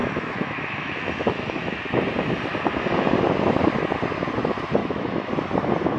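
Airbus A320's two CFM56 turbofan engines running at low power as the airliner taxis, a steady jet whine and hiss.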